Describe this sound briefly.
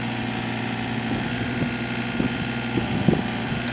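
Takeuchi TB125 compact excavator's Yanmar 3TNV82A three-cylinder diesel running steadily, with a few knocks.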